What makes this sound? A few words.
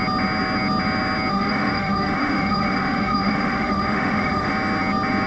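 feed noise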